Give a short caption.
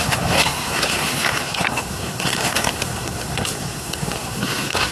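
Freshly lit kindling fire of dead sagebrush and dry sticks crackling as it catches, with irregular sharp snaps and pops. Twigs are being handled and laid on.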